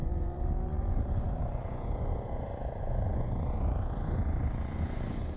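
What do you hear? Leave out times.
Saito FG-40 40cc four-stroke gasoline engine of a large RC Spitfire model running.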